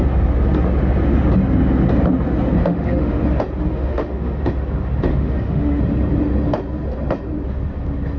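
Railway coaches rolling past close by, their wheels clicking irregularly on the rails over a steady low rumble. The sound fades in the last few seconds as the train moves away.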